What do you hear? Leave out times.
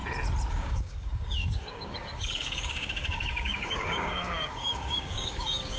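Wild animal sounds: deep, low calls in repeated bursts.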